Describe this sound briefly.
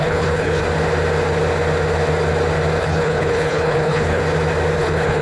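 A steady low hum with a faint hiss, unchanging throughout and with no distinct knocks or clicks.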